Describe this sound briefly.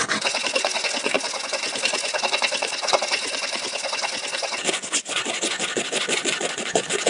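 Wild boar tusk being hand-sanded with sandpaper: quick back-and-forth rubbing strokes of abrasive on tooth.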